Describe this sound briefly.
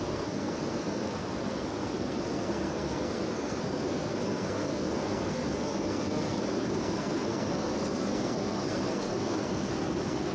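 Class 90 electric locomotive moving slowly past at close range.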